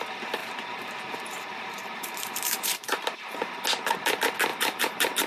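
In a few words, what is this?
knife chopping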